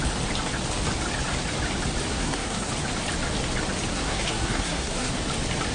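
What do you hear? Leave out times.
Rain falling steadily on a water surface: a dense, even patter of drops splashing.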